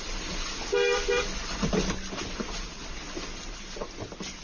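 Two short toots of a car horn in quick succession about a second in, over the low running of the vehicle's engine.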